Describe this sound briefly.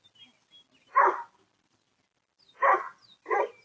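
A dog barking at a deer.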